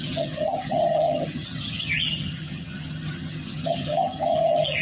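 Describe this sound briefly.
Spotted dove (terkukur) cooing.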